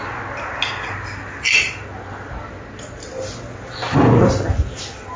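Knife and fork cutting through a pan-fried cornmeal sandwich on a ceramic plate, with a light clink of cutlery on the plate about one and a half seconds in and a louder dull thump a little past halfway.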